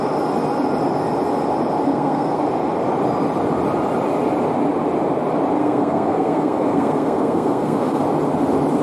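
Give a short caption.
Subway train running into an underground station platform: a loud, steady rumble of wheels and running gear echoing off the walls.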